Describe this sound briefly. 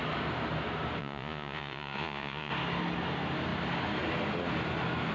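Steady mechanical drone with a low hum underneath, unbroken throughout.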